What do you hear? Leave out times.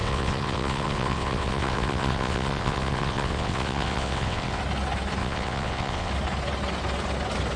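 Scania truck diesel engine idling steadily, with a low, even hum.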